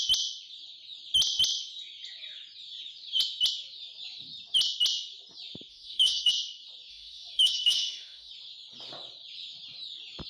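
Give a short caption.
Female rain quail calling.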